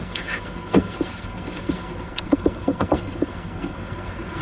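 A single sharp knock about half a second in, then a few soft taps and rubs as hands press a ball of pizza dough flat on a floured wooden cutting board.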